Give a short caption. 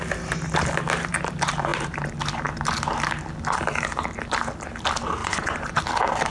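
A pit bull chewing on a raw chicken leg, bone and all: irregular crunching bites that crack through the bone.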